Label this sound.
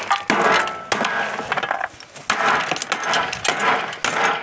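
hammer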